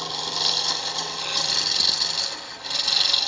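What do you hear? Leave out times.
A roughing gouge cutting a spinning cocobolo pen blank on a JET 1221VS wood lathe.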